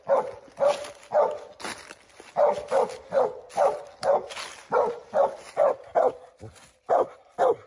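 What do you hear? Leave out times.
A squirrel dog barking treed.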